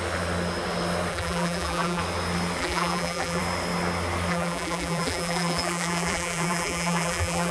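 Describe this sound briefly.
Helicopters running on the ground, turbines and rotors going steadily. A low, evenly pulsing rotor beat sits under a thin high turbine whine.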